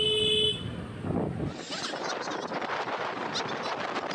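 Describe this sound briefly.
Wind buffeting the microphone on a moving motor scooter in street traffic.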